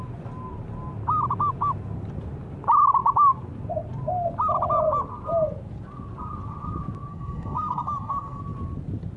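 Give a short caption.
Zebra dove (perkutut) cooing.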